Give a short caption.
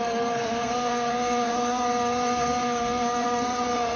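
Portable USB-rechargeable blender (QC-888) running, its small motor whirring steadily as the blades spin.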